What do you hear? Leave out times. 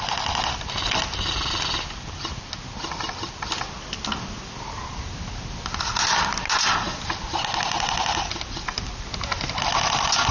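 Airsoft guns firing full-auto bursts: rapid, even strings of shots in several bursts.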